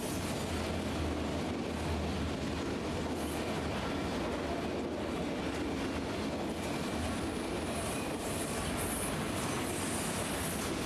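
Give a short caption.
Freight train of autorack cars rolling past at close range: a steady rumble of steel wheels on rail, with high-pitched wheel squeal coming and going.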